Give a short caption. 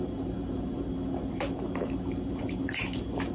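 A person gulping ginger ale from a can: a few soft swallowing clicks spread out.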